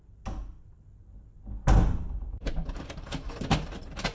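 Front door shutting with a loud thud about two seconds in, followed by keys jangling and a key rattling and clicking in the door's lock.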